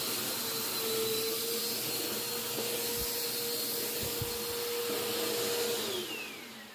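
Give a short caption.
Bissell PowerForce upright vacuum cleaner running steadily on carpet with a steady whine over its hiss, sounding really good now that its clog has been cleared.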